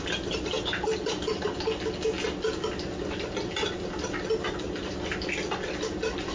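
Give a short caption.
Wire whisk ticking lightly and rapidly against a glass bowl as warm lemon curd is whisked between microwave cooking intervals.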